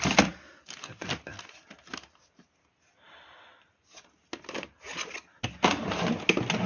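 Plastic CD jewel cases clicking and clacking against each other as they are flipped through and handled, with rustling. There is a brief lull about two and a half seconds in, then denser handling noise near the end.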